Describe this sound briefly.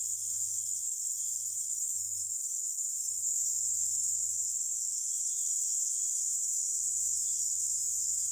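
A continuous, even, high-pitched insect drone, with a steady low hum underneath.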